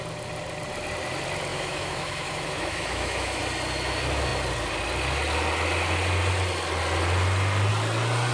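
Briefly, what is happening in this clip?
Honda S2000's four-cylinder engine revved by hand at the throttle.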